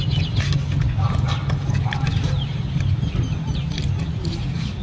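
A monkey eating an omelet off a plate: faint scattered clicks and small smacking and handling sounds over a steady low hum.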